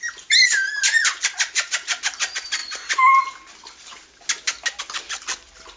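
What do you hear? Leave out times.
Podenco Orito Español puppies about a month old whimpering and squealing in high, gliding whines.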